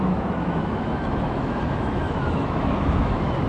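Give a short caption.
Vintage chairlift running, a steady low rumble from the cable and the chair's running gear.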